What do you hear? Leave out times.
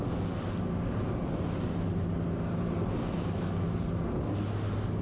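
A Shearwater boat's outboard motor running steadily at speed, with the hull and spray hissing through choppy water and wind on the microphone.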